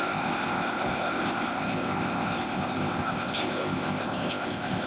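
Heavy dump truck's diesel engine idling steadily, with one brief sharp click about three and a half seconds in.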